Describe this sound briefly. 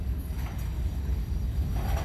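Freight train rolling past: the steady low rumble of a Norfolk Southern manifest's cars and locomotives, growing slightly louder.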